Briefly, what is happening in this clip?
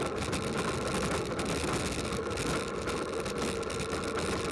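Small racing engines running with a steady buzz, their pitch rising and falling briefly a couple of times as the cars pass.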